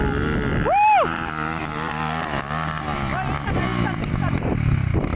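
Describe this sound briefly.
Dirt bike engines revving up and down under load as the bikes climb a steep grassy hill, the pitch rising and falling again and again.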